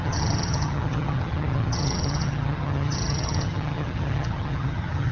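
An insect trilling in three short, high bursts, each about half a second long, over a steady outdoor background rush.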